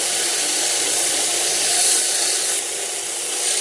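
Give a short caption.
Homemade belt sander grinding the edge of a hard steel cleaver blank, a steady rough hiss with a few brief breaks.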